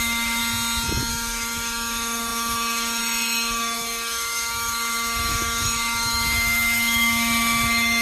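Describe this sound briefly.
Ryobi One+ 18-volt cordless leaf blower, brushless motor and impeller fan, running steadily at full blow: a constant whine over an uneven low rumble of rushing air.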